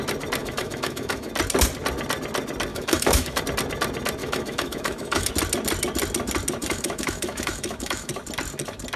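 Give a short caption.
1912 Fuller and Johnson vertical hit-and-miss farm pump engine running.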